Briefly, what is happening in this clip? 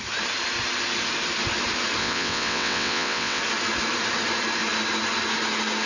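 Cordless drill on low speed driving a 1¾-inch hole saw through the wall of a plastic five-gallon bucket.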